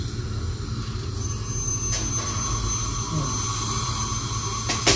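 A dental handpiece gives a thin, steady high-pitched whine that starts about one and a half seconds in, over a low steady hum of equipment. A few short clicks come in, the loudest near the end.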